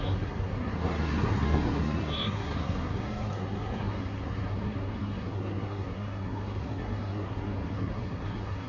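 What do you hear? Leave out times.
Street traffic ambience.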